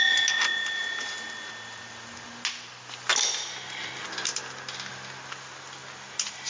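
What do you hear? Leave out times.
Metal hand tools clicking and clinking during the final tightening of a transfer-case drain plug with a torque wrench and extension.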